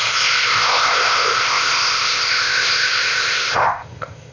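Kitchen mixer tap running hard into a plastic measuring jug, filling it. The flow stops about four seconds in with a brief knock.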